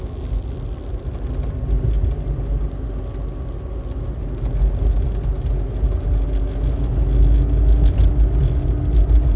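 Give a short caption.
A car driving through town, heard from inside the cabin: a steady low engine and road rumble.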